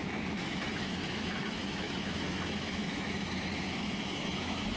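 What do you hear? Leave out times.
Heavy diesel engine idling steadily, with an even low hum.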